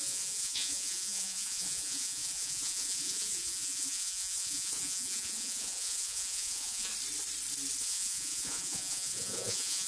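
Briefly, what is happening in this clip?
A chop sizzling as it fries in melted butter in a frying pan.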